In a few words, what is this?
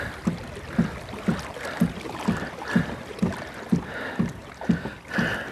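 kayak pedal drive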